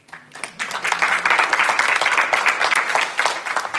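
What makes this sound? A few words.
applause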